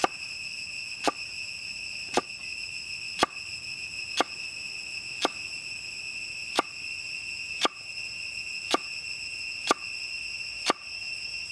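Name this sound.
cleaver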